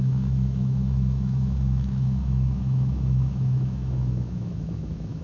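Twin-engine propeller aircraft's piston engines running with a steady low drone as it taxis away; the drone drops off sharply about two-thirds of the way in as the plane moves off.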